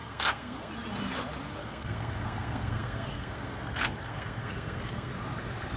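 Three sharp camera shutter clicks in a quiet bush setting: one at the start, one a little under half a second in, and one about four seconds in. A faint low steady hum comes in about two seconds in.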